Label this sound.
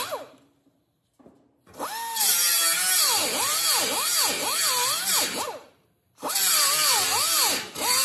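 cut-off tool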